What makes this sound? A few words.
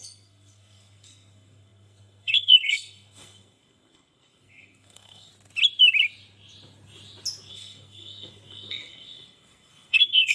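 bulbul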